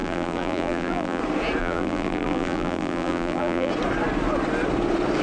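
A steady, faint mechanical drone with a fast, even pulse, under faint distant voices.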